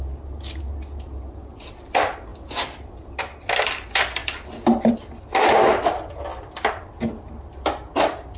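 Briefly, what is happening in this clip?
Hand tools knocking, clicking and rattling against the engine's metal parts, in irregular separate strikes with a few longer scraping rattles.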